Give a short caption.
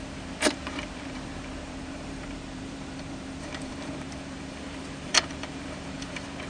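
Fine silver chain links and steel pliers clicking.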